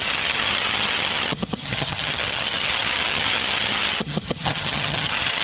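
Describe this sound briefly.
Aerial fireworks display: a continuous dense crackle.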